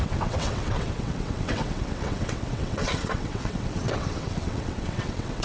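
Scattered light clicks and taps of batteries being fitted into a vintage RC truck and its plastic body shell being fitted back on, about five clicks with the sharpest one near the end.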